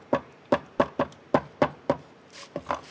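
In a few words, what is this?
eraser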